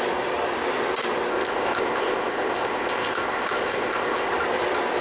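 Steel lock pick working the pins of a Sargent Signature LFIC cylinder under tension: a string of light, irregular metallic clicks and taps, a dozen or so spread unevenly, over a steady faint hiss.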